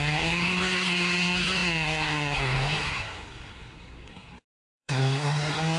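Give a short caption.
Chainsaw cutting into the trunk of a large dead poplar, its engine pitch dipping and rising over and over as the chain bites and frees under load.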